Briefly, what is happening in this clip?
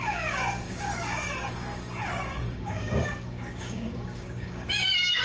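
Bulldog puppy whining in a run of short, high, falling cries.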